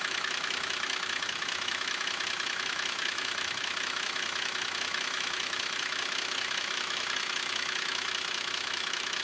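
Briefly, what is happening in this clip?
Nissan Y60 Safari diesel engine idling steadily with a fast, even diesel clatter, just after being started following an oil change.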